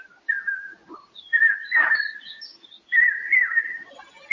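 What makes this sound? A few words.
whistling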